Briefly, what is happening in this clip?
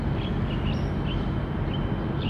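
Steady low rumble with a faint hum from the container ship's engines as it moves past.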